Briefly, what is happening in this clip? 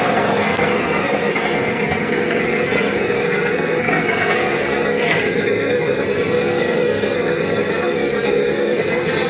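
Fire truck engine running steadily, an unbroken drone with faint voices around it.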